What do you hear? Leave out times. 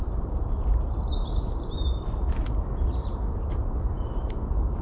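Small birds chirping and calling in short, scattered notes, with scattered clicks, over a steady low rumble that is the loudest sound throughout.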